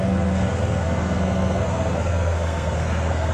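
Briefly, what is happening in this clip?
Sonalika diesel tractor engine idling, mixed with the engine of a CAT hydraulic excavator at work.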